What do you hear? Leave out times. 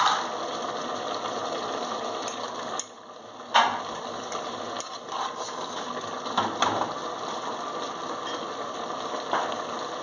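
Dishes washed by hand in a stainless steel sink: water running and splashing, with frequent clinks and knocks of dishes and cutlery. The water drops out briefly a few times.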